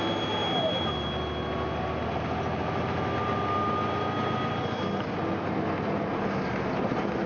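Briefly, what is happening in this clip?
NABI 416.15 transit bus with a Caterpillar C13 diesel and ZF Ecomat transmission driving. The diesel's steady drone changes pitch several times, and thin whines glide up and down over it.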